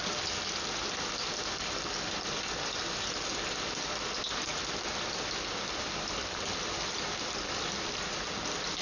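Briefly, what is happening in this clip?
Batter-coated cauliflower florets deep-frying in hot oil in a wok: a steady sizzle with scattered crackles.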